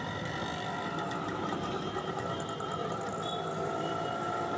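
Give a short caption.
Steady street traffic noise with a continuous engine hum.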